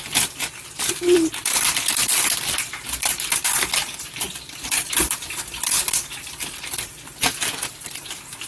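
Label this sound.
plastic container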